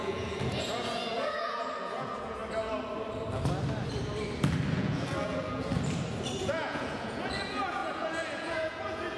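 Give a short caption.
Futsal ball being kicked and bouncing on a wooden gym floor, with overlapping indistinct voices of players and onlookers, all echoing in a large hall.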